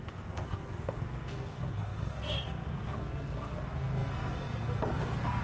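Chili and shallot spice paste sizzling in a non-stick frying pan as a spatula stirs it, with the steady low hum of a vehicle engine underneath that grows louder from about a second in.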